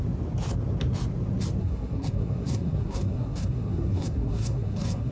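Stiff paintbrush dry-brushing white acrylic over a carved foam-insulation stone wall: faint, short brush strokes, about two or three a second, over a low steady hum.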